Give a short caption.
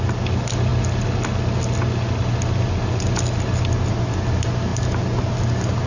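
Scattered small metallic clicks and scrapes of a lock pick and tension wrench working the pins of an old brass Yale pin-tumbler padlock, with single pins being set one at a time.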